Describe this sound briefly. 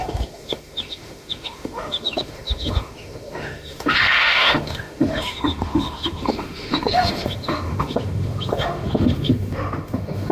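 Newly hatched chicks peeping repeatedly and a broody hen clucking low in the nest.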